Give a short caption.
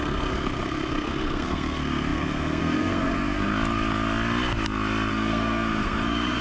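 KTM 250 XC-F dirt bike's single-cylinder four-stroke engine running under load on trail, revs rising and falling with throttle and gear changes.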